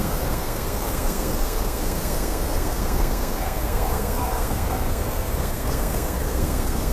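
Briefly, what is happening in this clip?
Ocean surf breaking and washing up the beach, a steady, even rush of water noise.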